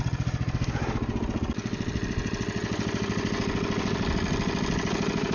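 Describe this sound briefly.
Snowmobile engine running steadily.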